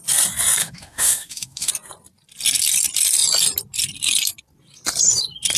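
Irregular rustling and scraping of bintol crab lift nets, nylon netting on crossed stick frames, handled and threaded onto a pole one after another, in several short spells with the longest about two and a half seconds in.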